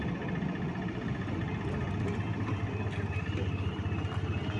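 Diesel engines of a DEMU (diesel-electric multiple unit) trainset running steadily, a low even rumble.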